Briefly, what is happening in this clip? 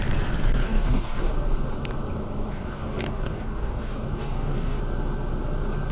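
Mercedes-Benz Citaro city bus engine idling while the bus stands at a stop.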